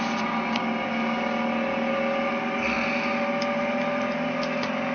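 Car engines running at a steady speed, heard from a film soundtrack through a television's speakers, with a few faint ticks over the top.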